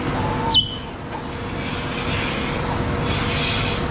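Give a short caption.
Farm machinery running in a series of short clips. First a steady machine hum in a dairy barn during milking.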